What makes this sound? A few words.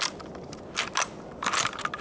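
footsteps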